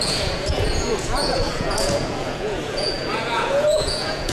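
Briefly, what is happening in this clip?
Gymnasium crowd and bench chatter with sneakers squeaking on the hardwood court and a few basketball bounces.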